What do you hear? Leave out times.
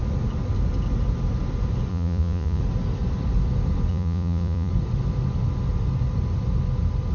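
Inside the cabin of a moving 1951 Nash Statesman: its flathead six-cylinder engine and the road noise make a steady low rumble, with a few faint steady whining tones above it.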